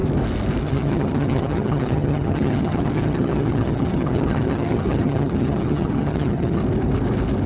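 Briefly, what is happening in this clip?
Renault Supercinco Campus being driven, its engine and tyre noise heard from inside the cabin.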